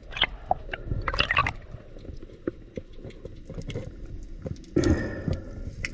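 Underwater sound heard through an action camera's housing: a low muffled rumble of moving water with many scattered clicks and knocks.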